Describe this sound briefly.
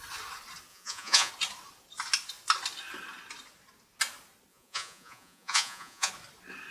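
Irregular small clicks and light taps of fingers working at a laptop's plastic parts, seating the palm rest's ribbon cable into its connector on the motherboard.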